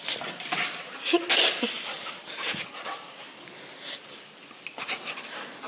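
A playful dog making short noises and scuffling close to the phone. The loudest are two quick bursts about a second in, one with a brief pitched note.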